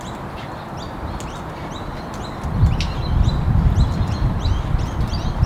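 Wild birds chirping in quick, high, repeated calls. About two and a half seconds in, a low rumble comes up underneath and the overall sound gets louder.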